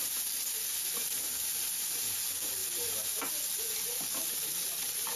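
Beef steaks, pork and king oyster mushrooms sizzling on a tabletop griddle: a steady hiss, with a single sharp click about three seconds in.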